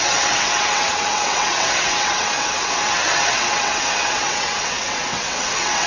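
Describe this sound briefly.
Vytronix 3-in-1 stick vacuum cleaner switching on and running steadily with a constant motor whine, its floor head pushed over a hard floor sucking up scraps of paper.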